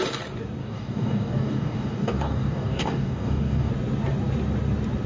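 Steady low machinery hum, with a short clatter near the start and a few light clicks as the metal parts of a U-Turn bulk vending machine are handled.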